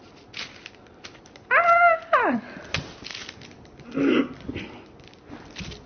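Package wrapping crinkling and rustling as it is torn open and handled. About two seconds in comes one loud, brief, high-pitched whine that drops in pitch at its end, and a short low murmur follows a couple of seconds later.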